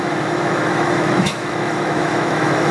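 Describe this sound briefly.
Metal lathe running steadily, its spindle turning with a steady hum and a faint tone.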